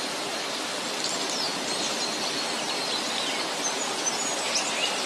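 Nature-sound ambience: a steady rushing hiss like flowing water or rain, with birds chirping briefly about a second in and again several times near the end.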